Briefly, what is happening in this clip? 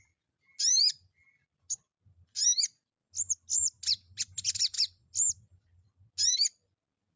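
Male olive-backed sunbird calling.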